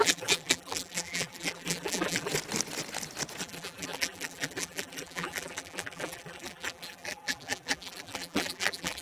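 A knife scraping the scales off a pearl spot fish (karimeen) on a metal tray: rapid scratchy strokes, several a second, with the loose scales clicking off the blade.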